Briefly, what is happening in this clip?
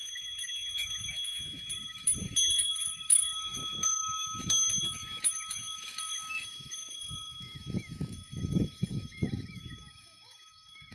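A pair of bullocks drawing a wooden seed drill over tilled soil: irregular low thuds of hooves and footsteps, with light clicking from the drill for the first two-thirds.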